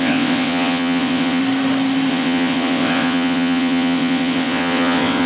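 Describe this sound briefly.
Makino A77 horizontal machining center running with a steady hum and whine.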